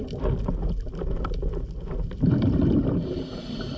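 Scuba diver breathing through a regulator underwater: a burst of exhaled bubbles rumbles out about halfway through, followed near the end by the hiss of an inhale, with scattered faint clicks throughout.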